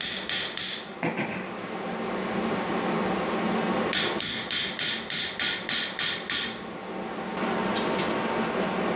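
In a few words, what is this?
hammer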